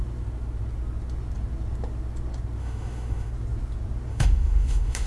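Foil Pokémon booster-pack wrapper crinkling in the hands, starting with a sharp crackle near the end. Before that, only a low steady rumble.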